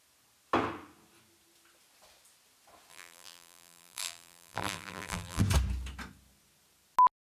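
A door banging shut about half a second in, ringing briefly. Then come a few light knocks and a click, a louder run of knocks and low thuds midway, and a short, pure, high beep near the end.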